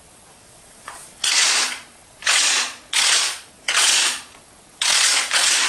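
Pump-action shotgun's slide racked repeatedly: a run of about six sharp clacks, some in quick pairs, each with a short ring-out, starting about a second in.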